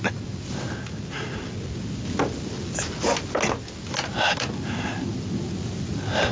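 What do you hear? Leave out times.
A man gasping and breathing hard as he climbs, over scattered sharp knocks and creaks of wooden scaffolding poles.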